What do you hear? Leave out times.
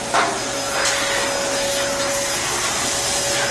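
A motor running steadily with a constant mid-pitched hum.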